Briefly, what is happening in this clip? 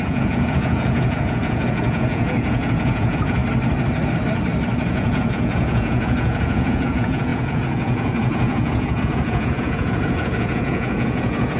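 Boat engine idling steadily, a continuous low rumble.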